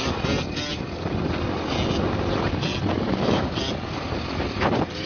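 Sport quad (ATV) engine running hard as the quad is held in a wheelie, its sound surging and dropping again and again, with other quads' engines around it.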